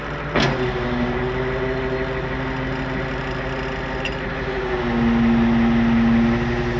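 Tow truck's engine and hydraulics running while its boom and winch cables are worked: a steady whine with a sharp clunk about half a second in, rising louder for about a second and a half around four and a half seconds in.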